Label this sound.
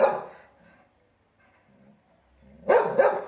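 dog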